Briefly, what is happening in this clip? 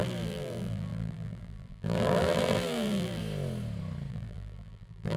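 Yamaha Tenere 700's 689 cc parallel-twin engine revved in short, sharp throttle blips at standstill through a Dominator HP1 aftermarket exhaust. Each blip rises quickly in pitch and falls back toward idle.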